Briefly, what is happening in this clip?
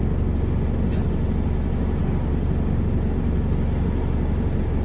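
Volvo B5TL double-decker bus's four-cylinder diesel engine heard from inside the passenger saloon, running steadily as the bus travels.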